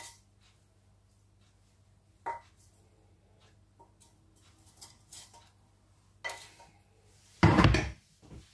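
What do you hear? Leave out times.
Dishes and cutlery clinking and knocking together in irregular clatters, some strikes leaving a short ringing tone.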